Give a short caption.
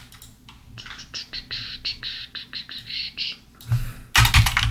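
Typing on a computer keyboard.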